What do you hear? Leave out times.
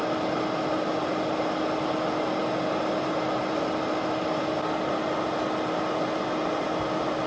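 Hot air rework station blowing steadily, a fan-like hiss with a steady hum, while desoldering the EFI flash chip from a MacBook logic board.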